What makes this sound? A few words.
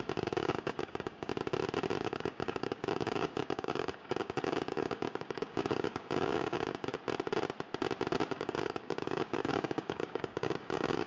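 fireworks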